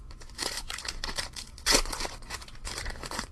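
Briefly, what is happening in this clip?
Crinkling and tearing of a trading-card pack's foil wrapper being ripped open by hand, crackling throughout.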